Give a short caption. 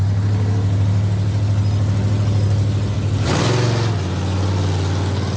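Big lifted mud trucks' engines running with a low, steady rumble as they drive slowly across a dirt field.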